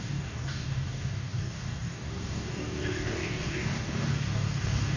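Steady low outdoor background rumble, with a short rising chirp at the start and another about three and a half seconds in.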